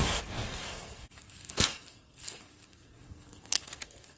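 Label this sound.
explosion effect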